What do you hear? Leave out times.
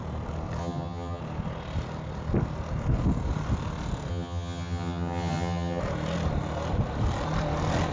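Quad bike (ATV) engine running, growing louder as it comes close.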